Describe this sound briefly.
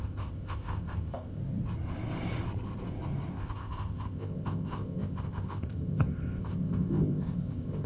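Round watercolour brush dabbing and dragging on textured watercolour paper: faint, irregular scratchy taps as small blobs of paint are stippled on.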